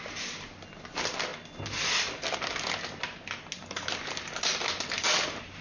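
Clear plastic bag around a car stereo head unit crinkling and rustling in irregular bursts as hands handle it, loudest about four and a half seconds in.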